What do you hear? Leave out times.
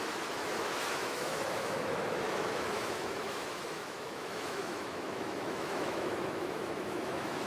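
Blizzard wind blowing hard over snow and rock, a continuous rushing that swells in gusts and eases again.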